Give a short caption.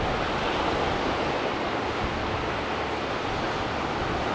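Ocean surf and wind buffeting the microphone, an even rushing noise with no breaks. A faint steady engine drone sits underneath.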